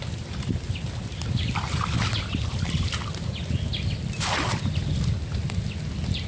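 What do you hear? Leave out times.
Water splashing and trickling in a shallow field or pond.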